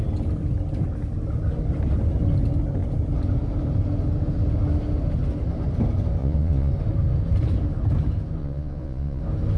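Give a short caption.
City bus running, heard from inside the cabin.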